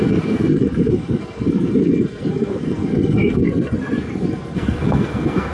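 Wind buffeting the camera microphone, a gusting rumble that rises and falls.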